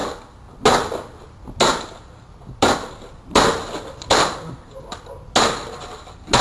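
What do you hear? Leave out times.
A printer being smashed by repeated blows from a wooden stick and other blunt objects.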